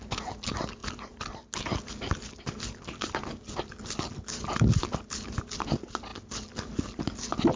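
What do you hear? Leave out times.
A dog licking peanut butter off a spatula, recorded right at its mouth by a wireless mic transmitter clipped to the spatula: a rapid, irregular run of wet licks and lip smacks.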